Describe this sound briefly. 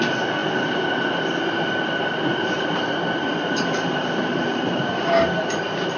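Inside a JR East E233-series electric train's motor car: a steady hum with a steady high whine and no rise or fall in pitch.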